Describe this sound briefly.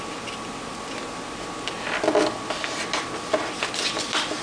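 Paper being folded and creased by hand on a tabletop: scattered rustling and rubbing as fingers press and run along the folds.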